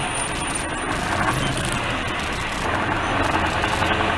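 Steady engine and road noise from a vehicle driving at highway speed, heard from inside the cab, with a low hum under an even rumble of tyres.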